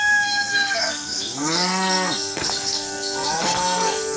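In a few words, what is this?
farm animals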